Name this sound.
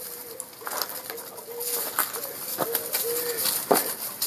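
pigeon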